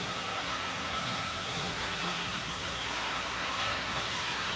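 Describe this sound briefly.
Mitsubishi EA12E die-sink EDM running, its electrode submerged in the churning dielectric oil of the work tank: a steady machine hiss and hum with a constant high whine.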